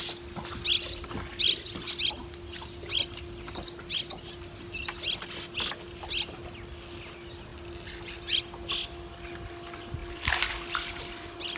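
Small birds chirping in short high notes, about two a second for much of the time, over a steady low hum. There is a short louder noise about nine and a half seconds in.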